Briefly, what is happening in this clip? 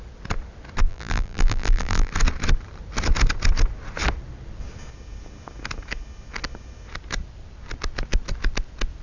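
Paper pages of a book being flipped over one after another, a rapid run of soft flicks and rustles.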